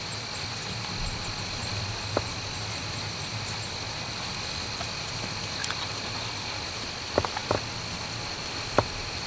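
Steady high-pitched insect trilling over a low hum, with a few faint sharp ticks about two seconds in and again in the second half.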